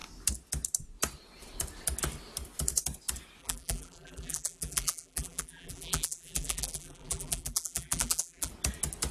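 Typing on a computer keyboard: a quick, irregular run of key clicks with a few short pauses.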